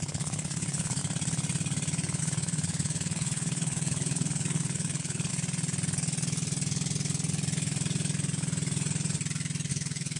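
A motorized bangka's engine running steadily under way, over a continuous rushing hiss of water and wind.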